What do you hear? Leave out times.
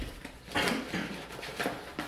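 Rustling and crinkling of a paper flour bag, with light scrapes and taps of a measuring cup as flour is scooped out, coming in several irregular bursts.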